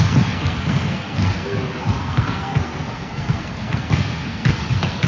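Basketballs dribbled on a hardwood gym floor: a quick, uneven run of bouncing thumps.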